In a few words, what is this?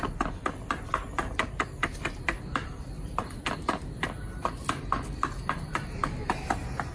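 chicken pecking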